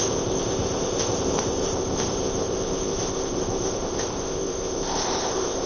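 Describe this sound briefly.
A steady high-pitched drone of crickets.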